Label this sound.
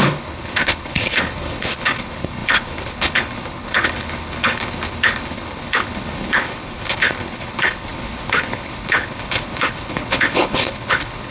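clock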